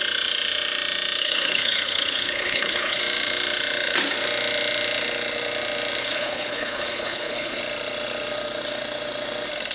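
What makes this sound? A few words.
motor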